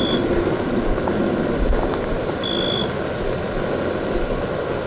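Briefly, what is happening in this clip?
Camp stove burner running steadily under a pot of simmering soup, with a few faint knocks from the ladle stirring the pot.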